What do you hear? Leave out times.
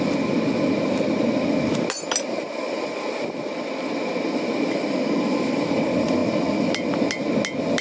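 Hand hammer forging hot steel on an anvil, blow after blow with a bright metallic ring.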